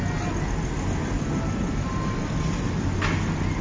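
Outdoor town-square ambience: a steady low rumble of road traffic with faint distant voices, and one brief sharp click about three seconds in.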